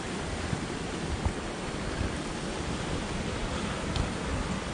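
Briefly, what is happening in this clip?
Wind blowing over the microphone.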